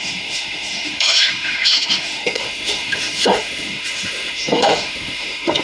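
Silicone spatula knocking and scraping against a nonstick frying pan as it spreads heating oil: about six short clatters, the loudest near the end, over a faint steady hiss.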